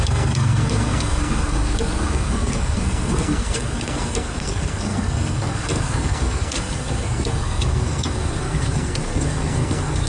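Low engine rumble of passing street traffic, swelling near the start and again near the end, with scattered light clicks throughout.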